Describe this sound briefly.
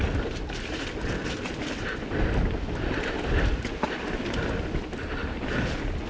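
Propain Rage 3 CF downhill mountain bike rattling and clattering over rough trail at speed, with a constant rush of tyre and ground noise and many sharp knocks from the bike being shaken.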